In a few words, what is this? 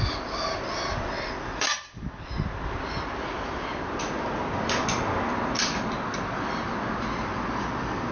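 air rifle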